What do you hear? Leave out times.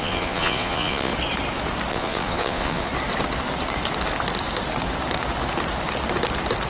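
Steady rain, with many single drops landing close by as sharp ticks.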